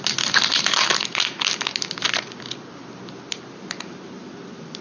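Foil wrapper of a Pokémon TCG booster pack crinkling as it is handled and opened: a dense run of crackles for about two and a half seconds, then only a few scattered clicks.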